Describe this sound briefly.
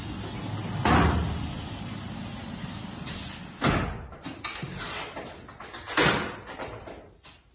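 A four-panel glass sliding door being closed.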